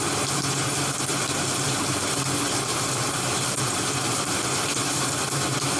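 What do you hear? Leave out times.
Crackling wood fire ambience: a steady hiss with many small scattered pops and crackles.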